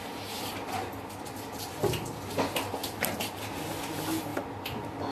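A few scattered clicks of keys pressed on a laptop keyboard, over a low steady room hum.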